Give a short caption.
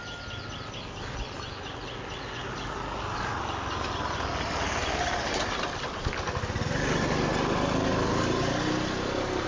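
Outdoor ambience: a vehicle passes.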